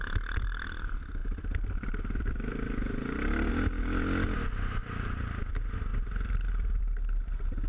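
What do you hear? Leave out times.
Vintage enduro motorcycle's engine running hard along a rough trail, its note rising and falling with the throttle, with clatter and knocks from the bike over bumps.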